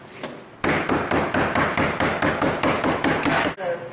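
A mallet tapping rapidly, about five sharp strikes a second, driving a connector strip into the seam between two cubicle panels. The tapping starts about a second in and stops shortly before the end.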